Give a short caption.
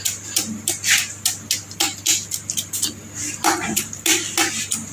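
A hand splashing and squelching in buttermilk, scooping up freshly churned butter, with a run of irregular wet splashes and clicks.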